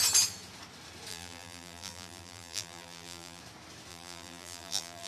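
Bolts being hand-fitted into the steel centre-pin housing plate on a tractor's front axle: a short scrape at the start, then two sharp metal clicks about two seconds apart.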